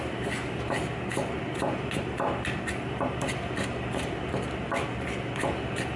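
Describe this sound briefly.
Kitchen knife chopping garlic on a plastic cutting board.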